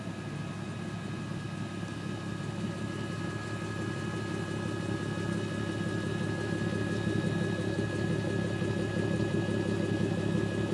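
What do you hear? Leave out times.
VW Golf R32's 3.2-litre VR6 idling steadily through its MagnaFlow exhaust, heard at the tailpipe, growing gradually louder.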